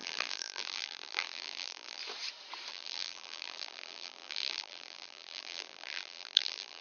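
Flat paint brush swept repeatedly over rough wooden boat planks, spreading used engine oil, each stroke a short scratchy swish. One sharp click near the end.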